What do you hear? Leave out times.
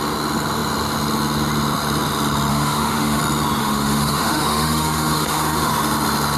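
Kubota M6240SUH tractor's diesel engine running steadily under load while its rear rotary tiller churns through flooded paddy mud.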